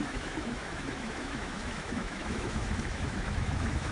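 Steady flowing water of a stream, with a low rumble growing in the second half.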